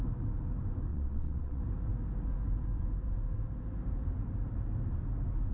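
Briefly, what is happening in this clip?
Car being driven, heard from inside: steady road and engine rumble.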